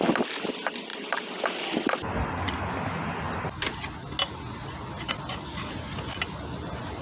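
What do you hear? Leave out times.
Hand wrench work on the bolts of a V6 engine's upper intake manifold: scattered clicks and clinks of a metal tool and bolts.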